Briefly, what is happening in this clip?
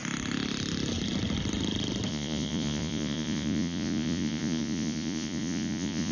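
Radio-controlled model Hawker Hurricane's Laser 150 four-stroke engine throttled back through the landing.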